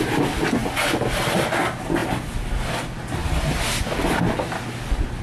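Cardboard and paper handled in a shipping box: flaps and packing paper rustling, crinkling and scraping in a run of irregular crackles as the box is opened and its contents lifted out.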